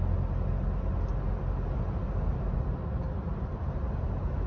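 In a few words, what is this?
car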